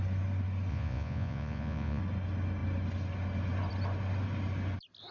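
Komatsu PC200 crawler excavator's diesel engine running as the excavator digs soil, a loud steady deep hum, cutting off abruptly about four and a half seconds in.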